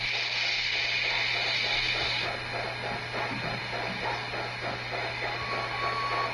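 Sound system of an HO scale MTH Proto-Sound 3.0 PRR USRA light Mikado playing its standing-locomotive sounds: a steady mechanical background with a loud hiss of released steam from about a half to two and a half seconds in, and a short steady tone near the end.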